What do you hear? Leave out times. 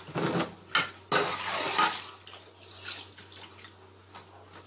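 Metal pots and pans clanking as they are picked up, set down and handled: about a dozen irregular knocks and clatters.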